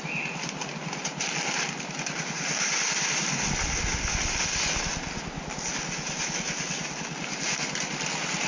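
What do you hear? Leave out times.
Rustling and crinkling of a cardboard breadcrumb box and paper bags being handled, with small clicks and crackles coming and going.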